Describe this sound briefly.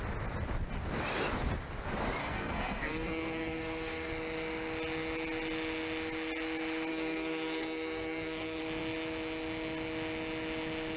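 Propeller motor of an FPV model plane heard from its onboard camera.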